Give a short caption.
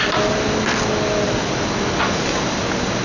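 Handling noise at a desk: about half a dozen light, sharp clicks and taps scattered over a faint steady hum.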